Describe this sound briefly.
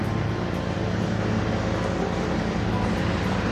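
Steady low mechanical drone with several even held pitches, as from a running machine.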